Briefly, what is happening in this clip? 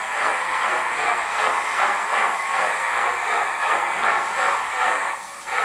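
Steam locomotive sound from the DCC sound decoder in a Hornby OO gauge Merchant Navy class model, played through its small loudspeaker. Rhythmic exhaust chuffs run over a steady hiss.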